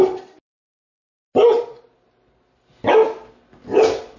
Sound effects > Animals
ANMLDog-Samsung Galaxy Smartphone, CU Large Dog, Barking Nicholas Judy TDC
A large dog barking. Performed by Peter's dog, Sirius.
barking, dog, large, Phone-recording